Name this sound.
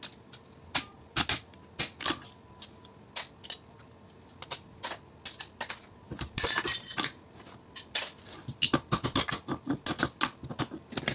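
angle grinder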